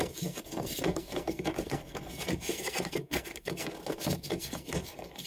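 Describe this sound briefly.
Plastic interior trim of a 2015+ Honda Fit being handled and snapped back into place: a string of irregular clicks, taps and rustling.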